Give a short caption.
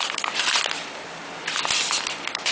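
Printed paper wrapper crinkling and rustling in irregular bursts as it is folded by hand around a bar of handmade soap.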